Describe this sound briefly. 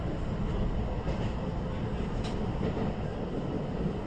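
Inside a JR East KiHa E120 diesel railcar on the move: a steady rumble of engine and wheels, with occasional rail-joint clicks.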